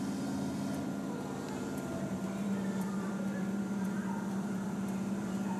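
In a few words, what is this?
electric train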